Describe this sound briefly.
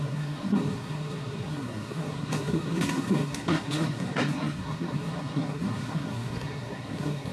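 Ride inside a Heathrow ULTra driverless electric pod running along its guideway: a steady low running hum with tyre rumble.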